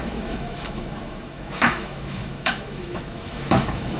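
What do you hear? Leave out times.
Sharp clicks and light taps of a smartphone's mainboard and plastic frame being handled and pressed together.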